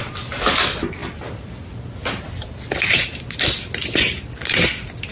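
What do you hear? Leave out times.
Hand-worked slime giving irregular sticky crackles and pops as it is stretched, pressed and squeezed.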